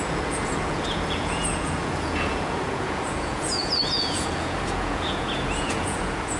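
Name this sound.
birds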